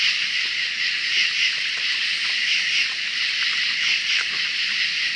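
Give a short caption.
Steady high-pitched chorus of night insects trilling without a break, with faint scattered clicks of raccoons chewing and picking at food on a wooden table.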